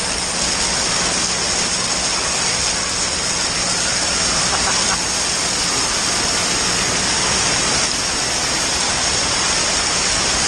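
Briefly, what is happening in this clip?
Steady rush of falling and splashing water from an indoor water park's water features, even and unbroken.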